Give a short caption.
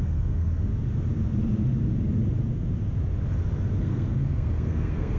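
Motorcycle engine running steadily at cruising speed while riding through a road tunnel, with the hum of surrounding car traffic.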